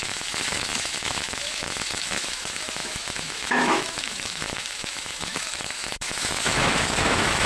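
Curry leaves, garlic, cumin and green chilli sizzling and crackling in hot oil in a kadhai, the tempering (tadka) for dal. There is one sharp click about halfway through, and the sizzle swells louder near the end.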